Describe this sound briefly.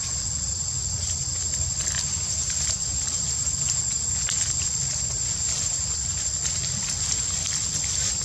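Steady high-pitched insect drone.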